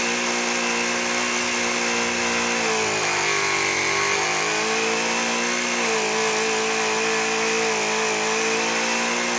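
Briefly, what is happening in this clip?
Mini car tyre-inflator air compressor running steadily to feed an airbrush, a buzzing motor drone over a hiss of air.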